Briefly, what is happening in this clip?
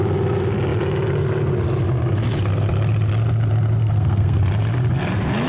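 Demolition derby car engine running loudly as the car drives slowly past.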